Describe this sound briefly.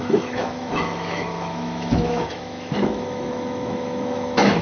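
Hydraulic concrete block-making machine working through its cycles.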